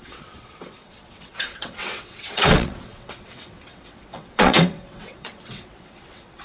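Ford Ranger pickup tailgate being shut and reopened: a loud metal clunk about two and a half seconds in as the tailgate slams and latches, then a second loud clunk about two seconds later as the latch releases and the tailgate starts lowering slowly on its new damper.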